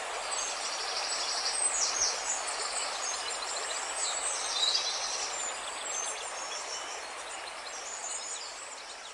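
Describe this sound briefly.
Woodland ambience: several birds chirping and calling, over a steady hiss.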